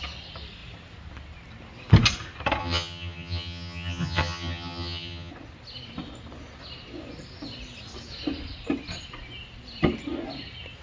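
A few sharp knocks and clanks from hand-tool work in a boat's engine bay while a Volvo Penta 5.7 engine is being freed for removal. The loudest comes about one and a half seconds in and the last near the end. Birds chirp faintly in the background.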